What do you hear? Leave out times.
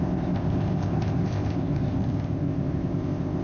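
Steady engine drone: a constant low hum with a few fixed tones, unchanging throughout.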